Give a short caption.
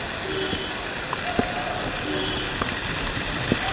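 Chopped garlic and green chillies sizzling in hot oil in a frying pan, the sizzle growing a little louder.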